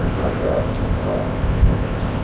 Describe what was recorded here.
field recording in Haifa downtown